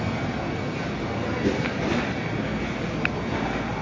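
Steady ambient noise of a large store showroom, an even rumbling hum with a few faint clicks and a brief high ping a little over three seconds in.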